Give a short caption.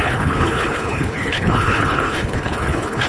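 Riding noise of an electric bicycle towing a caravan trailer on a rough paved lane.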